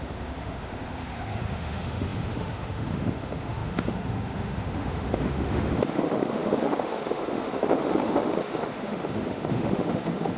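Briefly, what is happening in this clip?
Motorcycle engine running as the bike rolls slowly along, rising and falling in loudness.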